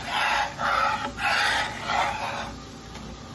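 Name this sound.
spatula scraping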